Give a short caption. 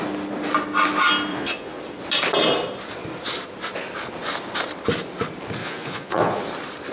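Soft rubbing, scraping and light taps as star-shaped cracker dough pieces are moved with fingers and a palette knife onto a parchment-lined baking tray.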